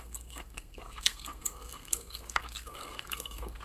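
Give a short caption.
Close-miked eating sounds: chewing and small wet clicks of mouth and utensils as ramen noodles and broth from a spicy sundae-gopchang hotpot are eaten.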